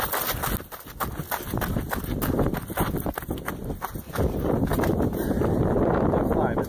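Footsteps on a gravel path, a quick irregular crunching of steps, then a steadier rushing noise of wind on the microphone over the last few seconds.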